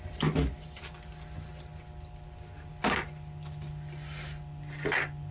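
Three sharp knocks as cast carburetor parts and a screwdriver are handled and set down on a workbench: one about half a second in, one about three seconds in and one near the end, over a low steady hum.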